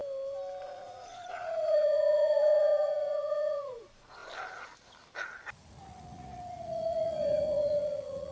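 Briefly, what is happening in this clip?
Wolves howling.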